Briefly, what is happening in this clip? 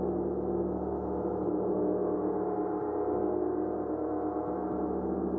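Gong played continuously: a dense, even wash of many overlapping low and middle tones, with no single stroke standing out.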